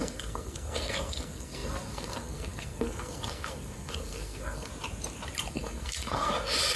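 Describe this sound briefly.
Close-up eating sounds: biting, chewing and crunching of fried devilled fish and noodles.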